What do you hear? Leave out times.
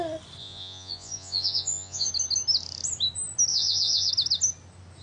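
Songbirds chirping and whistling.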